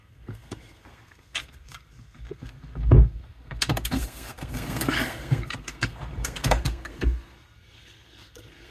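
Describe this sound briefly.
Stand mixer kneading bread dough with its dough hook.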